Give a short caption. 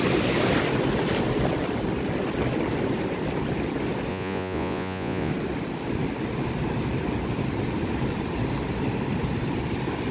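Ocean surf breaking and washing up a beach: a steady rush of waves.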